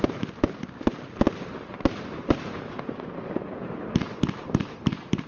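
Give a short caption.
A 235-shot consumer firework cake firing.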